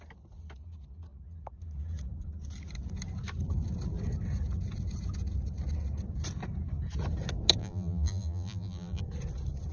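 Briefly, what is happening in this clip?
Metal tools and small parts clinking and rattling during work in an engine bay, with a few sharper clicks, over a low steady rumble.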